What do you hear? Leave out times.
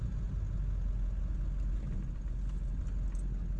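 Ford 7.3 Powerstroke V8 turbo-diesel pickup driving, heard from inside the cab: a steady low rumble of engine and road noise.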